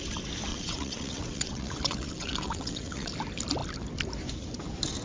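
Wind buffeting the microphone with a steady low rumble, over many small scattered ticks and drips of water around the inflatable packraft.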